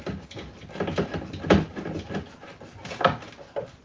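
Phillips screwdriver turned by hand, driving small screws into the cabinet base: irregular clicking and scraping of the tip in the screw heads, with a few sharper knocks about halfway and near the end.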